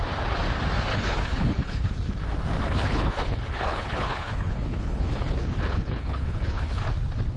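Wind buffeting the camera microphone of a skier going downhill, a heavy steady rumble, with the hiss of skis on packed snow swelling and fading every second or so as the skier turns.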